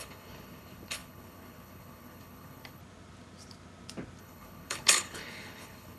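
Small plastic LEGO pieces clicking and clattering on a tabletop as they are set down and spread out: a few separate clicks, with the loudest clatter about four and a half seconds in and another just before the end.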